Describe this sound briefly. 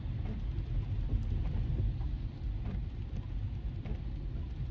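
Steady low rumble of road noise inside a car driving on a rain-soaked freeway, with rain hitting the car.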